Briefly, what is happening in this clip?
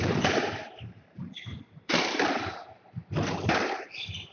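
Squash ball being struck by racquets and smacking off the court walls during a rally.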